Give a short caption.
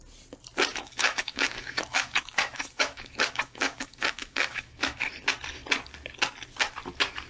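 Close-up chewing of black flying fish roe (tobiko).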